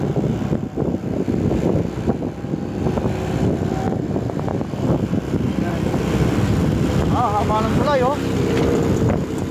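Wind buffeting the microphone over the steady running of a motorcycle at road speed, heard from the rider's seat.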